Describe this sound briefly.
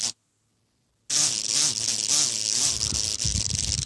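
A trapped horsefly buzzing in pulses, its head stuck in a crack in a metal trailer edge.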